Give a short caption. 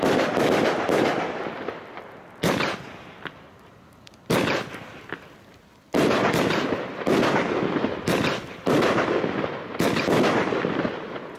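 Nordlicht Feuerwerk 'Die Hand Gottes' 239-shot 1.3G firework compound in a steel cage, firing.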